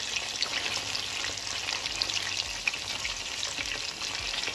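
Bread-coated mozzarella cheese balls deep-frying in hot oil in a steel pan: a steady sizzle with fine crackling.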